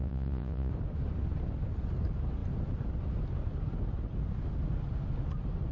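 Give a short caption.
Steady wind rushing over the microphone, a dense low-heavy noise without a break, typical of a camera carried at speed in a bicycle race.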